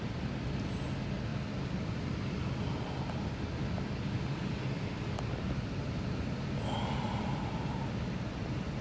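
Steady low vehicle rumble heard from inside a car's cabin, with a short higher-pitched sound about six and a half seconds in.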